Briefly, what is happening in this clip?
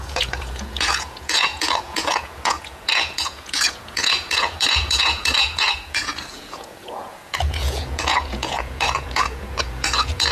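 A metal spoon clinking and scraping against a ceramic bowl as rice is stirred and scooped.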